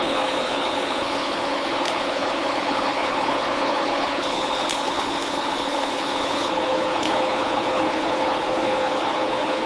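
TIG welding on steel tubing: a steady hiss with a faint hum from the arc, changing in tone a few times through the weld.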